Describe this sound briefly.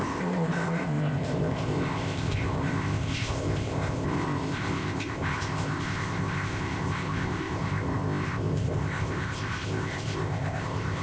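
Bilcross race car's engine heard from inside the stripped, roll-caged cabin while racing on a dirt track, pulling hard with the revs climbing and falling as the driver accelerates, lifts for corners and changes gear. The revs drop sharply several times and build back up.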